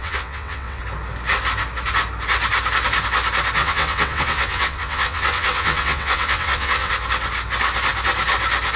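Onion being grated on a metal box grater, a quick, steady run of rasping strokes that grows stronger about one and a half seconds in.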